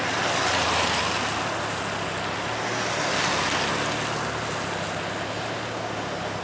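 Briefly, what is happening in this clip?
A Fiat Coupe driven hard on track.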